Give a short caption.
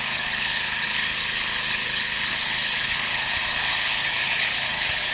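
Briggs & Stratton 6.5 hp petrol engine of an 18-tonne hydraulic log splitter running steadily, driving the hydraulic pump while a log is split.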